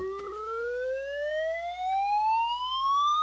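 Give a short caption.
Cassette test-tone sweep playing through a portable boombox's speaker: a single tone with faint overtones that rises steadily and smoothly from a low hum to a high whistle. A steady low mains-type hum runs underneath, and there are a few sharp clicks of handling.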